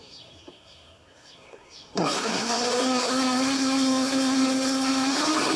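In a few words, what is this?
blender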